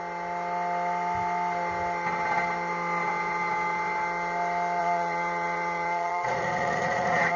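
SEC-E9 key cutting machine's spindle whining steadily as its cutter mills a car key blank, with a louder, rougher stretch of about a second two-thirds of the way through.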